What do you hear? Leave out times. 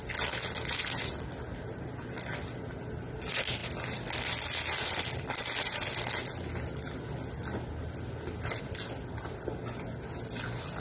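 Close-up eating of pancit noodles: forkfuls taken and chewed, with the clear plastic bag around the container crinkling and crackling in irregular bursts as it is handled. A steady low hum runs underneath.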